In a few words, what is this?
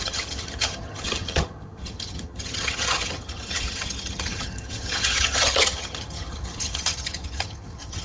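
plastic wrap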